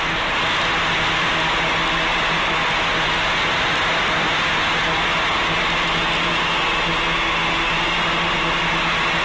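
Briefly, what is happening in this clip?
Gaui 500X-S quadcopter's electric motors and propellers in flight, picked up by the onboard microphone and sent over the analogue video link: a steady hum with a constant low tone under heavy hiss.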